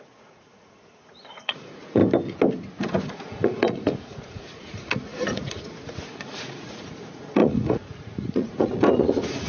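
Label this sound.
axe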